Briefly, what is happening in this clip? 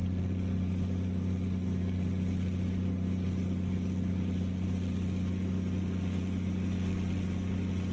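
Ford 8340 tractor's six-cylinder turbo diesel, straight-piped, working hard under load as it pulls a Massey Ferguson round baler gathering hay.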